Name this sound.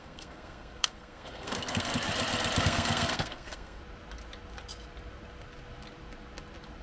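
sewing machine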